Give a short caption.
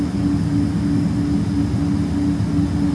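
Boeing 767-300ER's turbofan engines idling, heard from inside the cabin at a window seat: a steady hum with a constant droning tone.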